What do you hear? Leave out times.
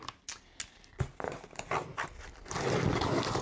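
Box cutter slicing the packing tape on a cardboard shipping box, with the cardboard scraping and tapping under the hands. Scattered clicks and taps.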